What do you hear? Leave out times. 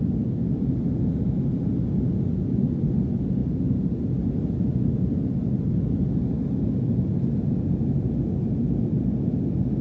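Airliner cabin noise in flight: the steady low rumble of the engines and airflow heard from a window seat.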